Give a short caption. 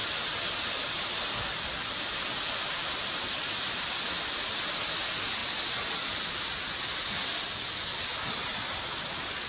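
PKP Ol49 steam locomotive starting a train.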